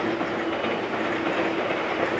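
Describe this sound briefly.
Light-green JR West 103 series electric commuter train running across a steel girder railway bridge.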